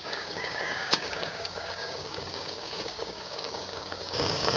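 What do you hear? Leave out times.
Pot of milkfish and cabbage simmering in its vinegar broth, with scattered crackles and pops.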